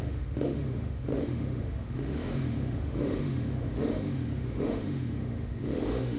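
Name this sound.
motorcycle exhaust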